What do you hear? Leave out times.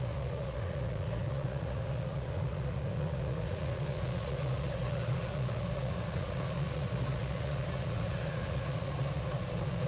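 IndyCar race cars' Honda V8 racing engines idling together on the starting grid, a loud, steady, fluttering drone.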